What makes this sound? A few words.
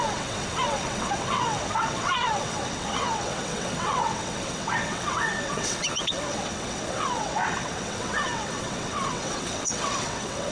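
bird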